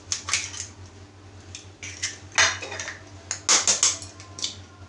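Eggs being cracked into a bowl, one after another: sharp cracks of shell, loudest about two and a half and three and a half seconds in, with lighter clicks as the shells are broken open.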